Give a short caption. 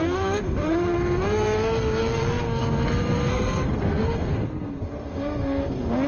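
600cc motorcycle engine of a micro sprint car at race pace, heard from the cockpit: the revs climb and fall again and again as the car is driven through the turns.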